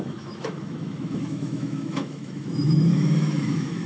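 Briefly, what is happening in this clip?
Rock-crawler buggy's engine running as it crawls down over boulders.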